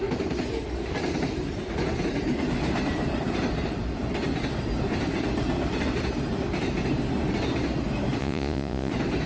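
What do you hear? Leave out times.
Mixed freight train of tank cars and covered hoppers rolling past at speed: a steady, loud rumble of steel wheels on rail, with repeated clickety-clack as the wheels cross rail joints.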